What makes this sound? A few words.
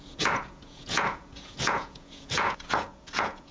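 kitchen knife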